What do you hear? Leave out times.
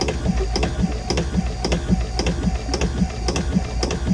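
Vacuflush vacuum pump with freshly replaced duckbill valves running.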